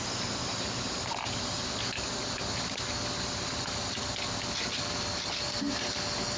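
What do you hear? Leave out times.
Scattered small clicks and handling knocks of the eTruck telematics dongle being fitted to the truck's diagnostic port inside the cab, over a steady low background noise.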